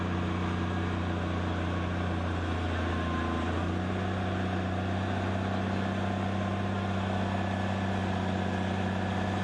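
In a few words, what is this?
tractor engine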